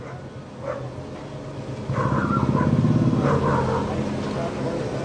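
Diesel engine of a self-loading concrete mixer running steadily, with people's voices over it from about halfway.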